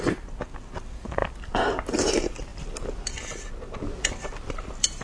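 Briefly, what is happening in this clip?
Close-up mouth sounds of a person eating luosifen rice noodles in spicy broth: several long slurps of noodles and broth between short wet chewing clicks.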